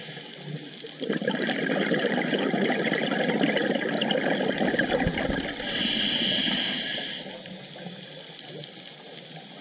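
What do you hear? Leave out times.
Scuba regulator breathing underwater, heard through the camera housing.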